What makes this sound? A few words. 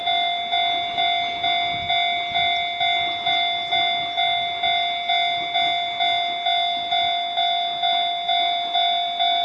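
level crossing bell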